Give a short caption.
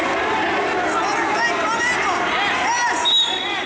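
Spectators and coaches at a college wrestling match shouting and talking over one another without pause in a large gym hall, with occasional brief high-pitched squeaks.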